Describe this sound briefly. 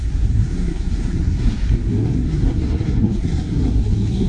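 Steady low wind rumble on a chest-mounted GoPro's microphone while riding a bicycle, mixed with the noise of surrounding city traffic.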